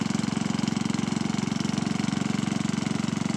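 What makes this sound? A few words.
boat engine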